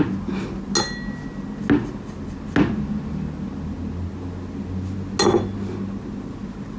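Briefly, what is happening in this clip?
Light clinks of a paintbrush against a small paint dish as yellow and a little red paint are mixed to an orange.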